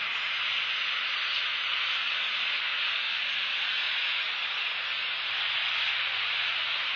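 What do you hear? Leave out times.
Steady rain falling on the eagle nest, a continuous even hiss with faint scattered ticks of drops.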